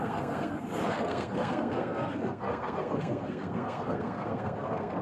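Steady road and engine noise of a moving vehicle, heard from on board.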